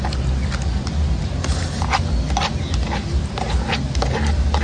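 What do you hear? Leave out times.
Close-up eating sounds: dry fried instant cup noodles slurped and chewed, with many irregular wet mouth clicks, over a steady low rumble.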